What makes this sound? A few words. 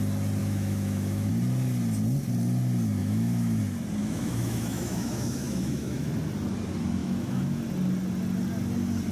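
car engine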